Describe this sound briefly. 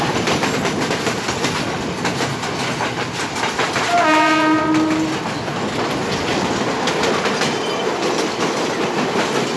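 Two passenger trains passing each other on parallel tracks, heard from an open carriage window: a continuous loud rumble of wheels running on the rails.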